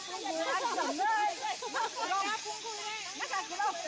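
Several women's voices talking and calling out over one another in lively outdoor chatter.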